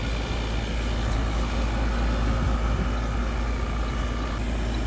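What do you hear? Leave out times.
Inficon Vortex Dual refrigerant recovery machine running steadily with a whine, pumping refrigerant out of the isolated condenser section, over a heavy low rumble.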